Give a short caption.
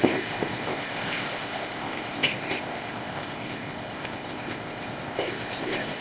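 Garlic, onion and tomato masala sizzling in hot oil in a metal kadai as it is stirred, with turmeric powder just added.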